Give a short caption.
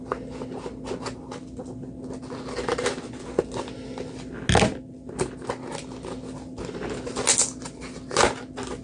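Scissors snipping and cutting through packing tape on a heavily taped parcel.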